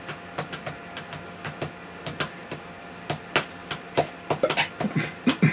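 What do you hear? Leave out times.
Irregular clicks from a MacBook Pro's trackpad and keyboard.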